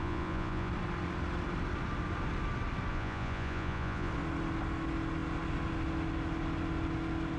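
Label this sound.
car engine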